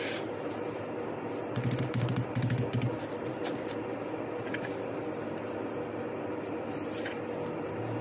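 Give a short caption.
Plastic-gloved hands handling nori-wrapped Spam rice sandwiches on a wooden cutting board: scattered light clicks and crinkles.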